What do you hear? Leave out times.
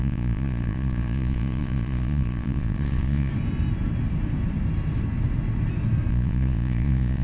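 Airliner cabin noise in flight: a steady low roar of jet engines and rushing air, with a faint steady whine above it.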